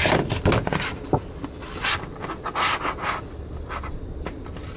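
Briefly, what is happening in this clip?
Paper stickers being peeled off a sticky clear plastic cutting mat and handled.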